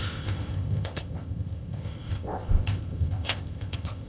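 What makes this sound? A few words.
bolts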